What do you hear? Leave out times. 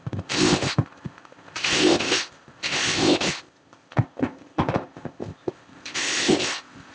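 Cordless power tools working pine.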